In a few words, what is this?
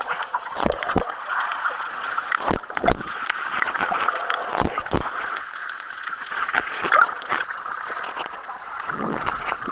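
underwater sound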